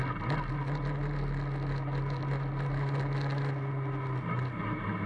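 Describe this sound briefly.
Formula Student race car's engine running at low speed, heard from the cockpit.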